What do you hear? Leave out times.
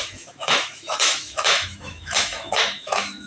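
Kitchen knife chopping a vegetable on a plastic cutting board.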